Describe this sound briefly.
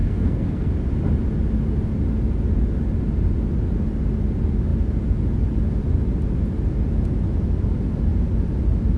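Cabin noise inside a Boeing 767-300ER during takeoff and the initial climb: a loud, steady rumble of the engines and airflow.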